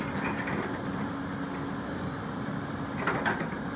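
2003 John Deere 330C LC crawler excavator's Tier 2 Deere diesel engine running steadily as the machine is worked, a constant hum. A couple of short, sharp clanks come about three seconds in.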